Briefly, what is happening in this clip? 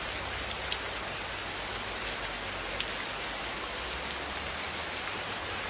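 Steady rain falling.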